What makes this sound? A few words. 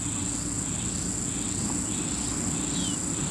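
insect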